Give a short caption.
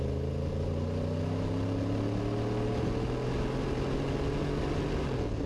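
Ford F-150's 5.0-litre V8 exhaust heard at the tailpipe under acceleration, its note climbing steadily in pitch.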